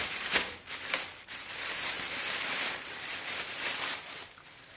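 Thin plastic dust bag crinkling and rustling as it is handled and pulled off a subwoofer, with a few sharper crackles in the first second and a half, dying down near the end.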